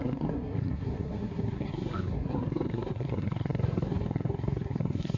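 Underbone motorcycle's engine running steadily as the bike is ridden along a rough dirt track.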